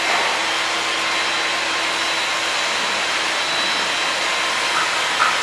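Steady, even rushing noise that does not change, with no distinct events in it.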